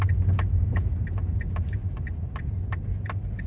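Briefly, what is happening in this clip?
Car cabin noise while driving.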